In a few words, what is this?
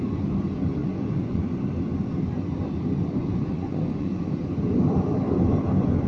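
airplane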